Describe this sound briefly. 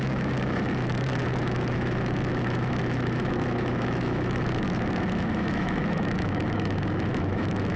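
Motorcycle engine ticking over at a standstill with a few sharp clicks.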